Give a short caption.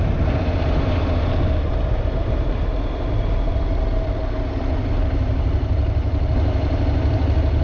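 Honda NC750X motorcycle's parallel-twin engine running steadily at an even pitch under a deep, steady rumble.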